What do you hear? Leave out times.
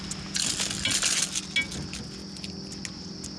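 Small metal clinks and rattles of pliers and a lip grip working the treble hooks of a plug lure free from a peacock bass's mouth.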